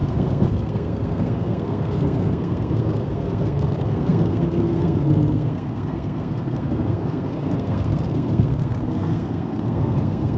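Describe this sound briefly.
Steady low rumble of a car driving on a wet motorway, heard inside the cabin: tyre and road noise with the engine running.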